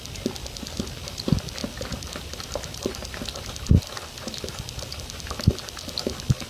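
Dog licking peanut butter off its nose: faint wet tongue clicks and lip smacks, with two sharp thumps about four and six seconds in.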